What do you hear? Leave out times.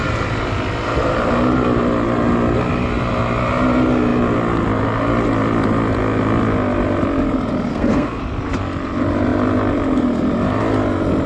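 Two-stroke dirt bike engine running and revving while ridden on a trail, its pitch rising and falling.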